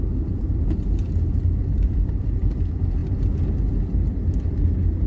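Road vehicle driving along, heard from inside the cabin: a steady low rumble of engine and road noise, with a few faint ticks.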